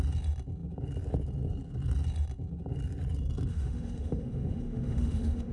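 Deep, low rumble that starts abruptly, with short bursts of hiss every second or so and a few sharp clicks; a steady low hum comes in near the end.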